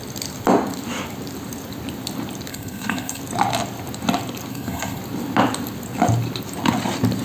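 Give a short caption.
Close-up eating of a baked Cambrian clay cookie coated in clay paste.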